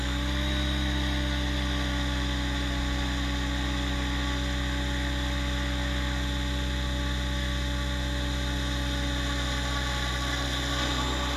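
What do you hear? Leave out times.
Electric RC helicopter (T-Rex 600 ESP with a Kontronik Pyro brushless motor) running at flight speed.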